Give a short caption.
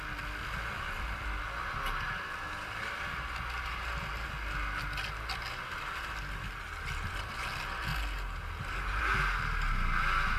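Ski-Doo Summit 800X snowmobile's two-stroke engine running under way along a trail, with a steady low rumble and a rushing noise from the ride.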